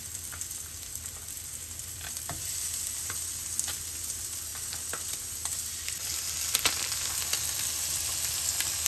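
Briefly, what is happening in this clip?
Sea bass and salmon fillets and king prawn skewers frying in oil on a griddle pan: a steady high sizzle with scattered sharp crackles of spitting fat.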